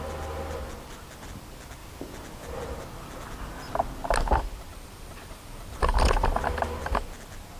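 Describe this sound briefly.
Small metal parts and tools being handled on a steel bench plate: scattered clicks, taps and scrapes.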